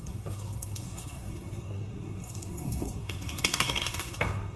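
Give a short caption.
Knife cutting soft beaten-rice burfi on a ceramic plate: a few faint, sharp taps and scrapes of the blade against the plate.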